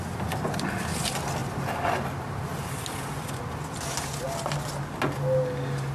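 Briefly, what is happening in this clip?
Paper backing being peeled off foam gasket tape and the tape pressed onto the aluminium trailer skin: crinkling and light clicks, over a steady low hum.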